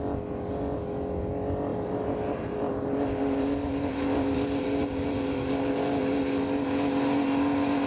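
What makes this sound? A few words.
SUV engine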